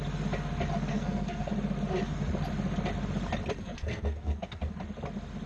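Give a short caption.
A tractor engine runs steadily while the dirt-laden wagon it tows rattles and clanks over the bumps, with frequent short knocks.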